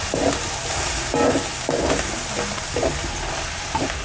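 Tomato-and-spice masala sizzling in hot oil in a kadhai while it is stirred with a wooden spatula, which scrapes and knocks against the pan about once or twice a second over the steady frying hiss.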